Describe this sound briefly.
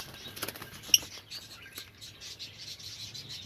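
A colony of masked and peach-faced lovebirds chirping and chattering in short high calls.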